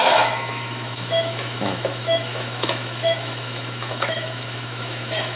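Operating-room patient monitor beeping a short low tone about once a second, over a steady hum. A short loud rustle comes at the very start, and faint clicks come now and then.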